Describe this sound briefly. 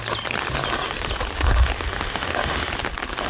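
Outdoor ambience of small birds chirping in short high calls over a steady crackling hiss.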